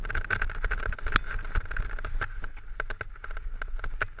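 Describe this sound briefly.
A mountain bike rattling and clattering over a rough, rocky dirt track, heard from a helmet-mounted camera with wind rumbling on the microphone. A buzzing fades in and out several times over the ride.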